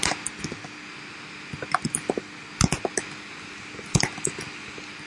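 Computer keyboard keystrokes: short bursts of typing, a few clicky keystrokes at a time, separated by pauses.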